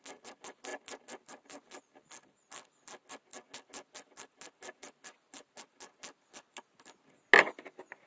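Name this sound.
ratchet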